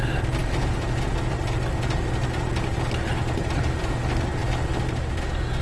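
Steady low background hum, with faint small ticks and clicks as a precision screwdriver turns the tiny case-back screws of a wristwatch.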